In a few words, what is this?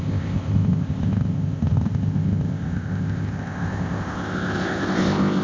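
motorcycle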